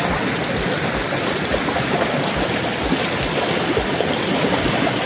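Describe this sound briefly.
Mountain river babbling over smooth bedrock ledges in small rapids: a steady rush of water with little splashes.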